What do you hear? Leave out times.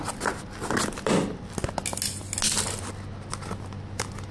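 A tape-wrapped shipping parcel being cut open with scissors and torn by hand. Irregular sharp snips and snaps mix with the tearing and crinkling of packing tape and plastic wrap.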